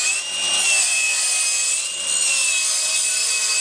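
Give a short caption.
Table saw starting up, its blade whining steadily.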